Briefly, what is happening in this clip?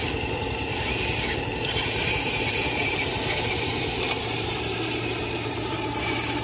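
Hydraulic radio-controlled scale excavator (Kobelco SK350 model) working, its pump and motors giving a steady rasping whir.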